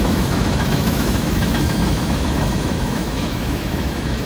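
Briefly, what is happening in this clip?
Norfolk Southern freight train rolling past: a steady rumble of cars and wheels on the rails, with high-pitched wheel noise that swells and fades several times.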